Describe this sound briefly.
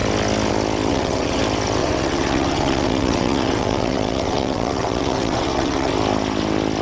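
An aerobatic monoplane's propeller-driven piston engine runs steadily at low power while the plane taxis.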